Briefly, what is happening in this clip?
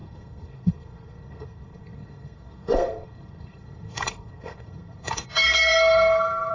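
Kitchenware being handled: a few knocks and clicks.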